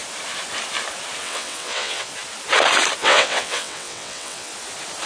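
A fabric camp-chair seat being shaken out, with two loud flaps a little past the middle and faint rustling around them.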